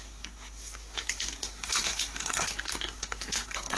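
Plastic blind-bag toy packet crinkling as it is picked up and handled, with irregular crackles that grow busier from about a second in.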